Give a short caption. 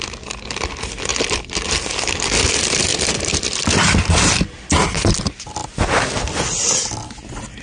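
Close crinkling and rustling of materials being handled, with scattered scrapes and small knocks.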